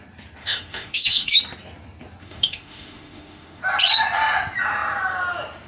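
Caged lovebirds chirping: sharp, high calls about a second in and again near three seconds, then a longer, lower bird call lasting about two seconds, starting about four seconds in.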